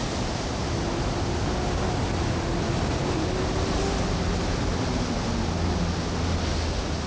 On the coast, Sound of the waves, Very hot weather
Zoom H6+ Rode NT4
Toucheng Township, Yilan County, Taiwan